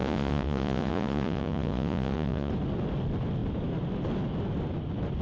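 Wind buffeting an outdoor camera's microphone: a loud, steady, deep rushing noise with no break.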